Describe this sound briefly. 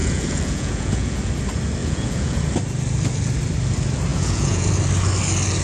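Street traffic at close range: motorcycle and car engines running steadily, with no break in the noise.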